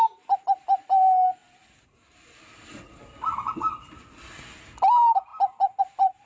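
Bangkok-strain zebra dove (perkutut) singing: twice, a phrase of quick staccato coos that opens on a longer note and ends on a longer held coo.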